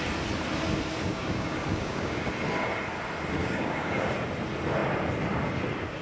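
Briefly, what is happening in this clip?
Boeing 777-200's jet engines running as the airliner is pushed back.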